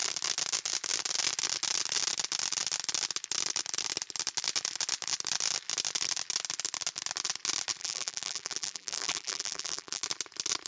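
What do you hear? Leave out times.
Ground fountain fireworks spraying.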